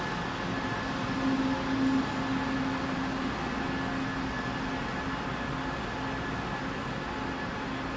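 Steady mechanical hum of a train at the platform, with a low drone that swells briefly about one and a half seconds in.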